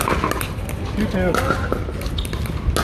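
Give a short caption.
Pickleball paddles striking a plastic ball, sharp pops at irregular intervals through rallies, with voices and a low rumble underneath.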